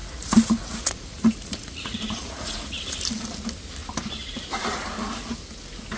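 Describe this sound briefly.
Scattered scrapes and taps of a trowel and wooden float working fresh cement render on a masonry tomb.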